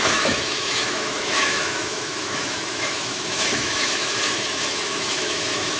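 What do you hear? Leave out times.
Diced sweet potato and vegetables sizzling steadily in a frying pan, with a few soft scrapes of a silicone spatula as they are stirred.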